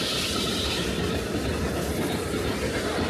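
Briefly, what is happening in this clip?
A train passing close by.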